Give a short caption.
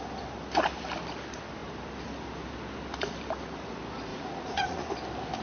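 Eurasian coots calling on a pond.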